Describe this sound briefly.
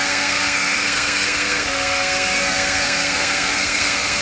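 IndyCar's onboard Chevrolet 2.2-litre twin-turbo V6 running at high, near-steady revs over a lap of the oval.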